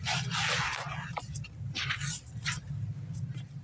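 Handfuls of dry, powdery red dirt scooped and let fall in a basin, in a few short hissing pours, with small crumbly clicks. A steady low rumble runs underneath.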